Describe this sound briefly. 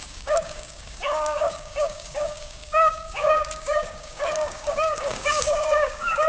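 A pack of rabbit-hunting hounds baying as they run a rabbit's trail.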